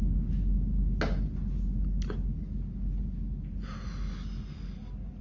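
Snooker balls clicking sharply against each other a few times as a shot is played, over a steady low rumble, with a short hiss about three and a half seconds in.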